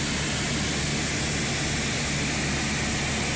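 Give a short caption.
Cabin noise of a Beechcraft BE-76 Duchess in flight: its twin four-cylinder piston engines and propellers running with a steady, loud drone.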